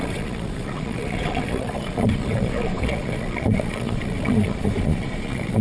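Kayak paddle blades splashing into the river, three strokes about a second and a half apart, over a steady low rush of moving water.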